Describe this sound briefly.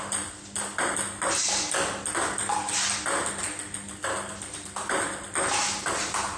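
Table tennis balls clicking off rubber paddles and bouncing on the table in an irregular run of sharp pings during backspin serve practice, with stray balls tapping on the floor.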